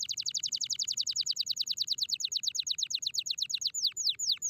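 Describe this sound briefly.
Timbrado canary in breeding condition singing.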